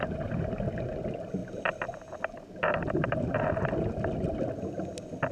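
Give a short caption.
Scuba diver breathing through a regulator, recorded underwater.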